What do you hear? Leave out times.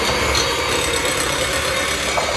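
Electric hand mixer running steadily, its beaters whisking egg yolks and sugar in a glass bowl.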